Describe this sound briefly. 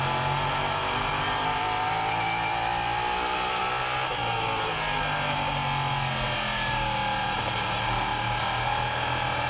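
Several Open Modified race cars' V8 engines running at speed around the oval.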